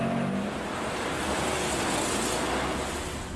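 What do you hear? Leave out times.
Ferrari F430 Spider's V8 running at low revs as the car creeps along in traffic.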